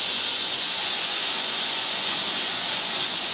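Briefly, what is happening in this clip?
Metal tool hammering on the steel firebox plate of a steam locomotive boiler: a quick run of sharp, ringing blows, a short pause.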